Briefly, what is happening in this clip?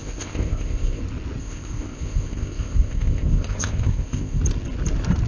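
Mountain bike riding downhill on rocky dirt singletrack: tyres running over the rough ground with a steady low rumble, and many quick knocks and rattles from the bike and chain.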